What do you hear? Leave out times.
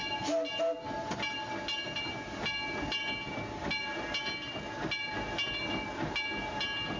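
A 1925 Baldwin 2-4-0 steam locomotive heard from inside its cab, rolling slowly into a station: running noise and steam hiss.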